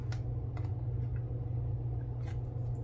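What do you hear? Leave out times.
Light, scattered clicks and taps as fingers handle and press on a plastic scale-model car chassis, over a steady low hum.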